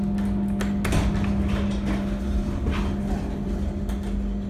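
Schindler 330A hydraulic elevator cab doors sliding open at the door-open button, with a few light knocks over a steady electrical hum.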